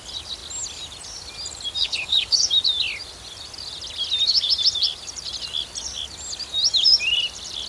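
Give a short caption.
Stonechat vocalizing.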